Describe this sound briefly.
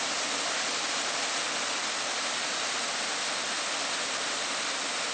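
Canal water spilling over and through closed wooden lock gates and crashing into churning white water below: a steady rushing noise.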